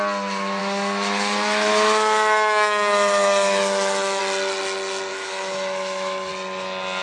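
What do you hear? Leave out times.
Giant-scale RC Yak 54's DLE-222 four-cylinder two-stroke gas engine and propeller running in flight, a steady buzzing drone whose pitch rises and falls with the throttle during 3D aerobatics.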